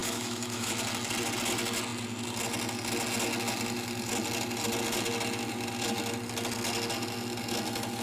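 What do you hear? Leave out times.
JET vertical bandsaw cutting aluminum plate, its blade speed turned up for aluminum.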